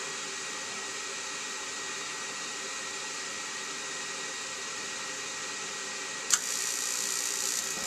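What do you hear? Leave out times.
Rheem RGRM two-stage condensing gas furnace starting up.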